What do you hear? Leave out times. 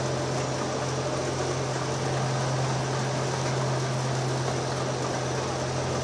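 Amusement park train ride in motion, heard from an open passenger car: a steady low hum under an even rushing noise.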